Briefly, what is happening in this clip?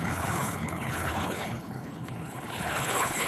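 Electric drive motor and gearbox of a scale RC rock crawler whining and grinding as it climbs a dirt slope.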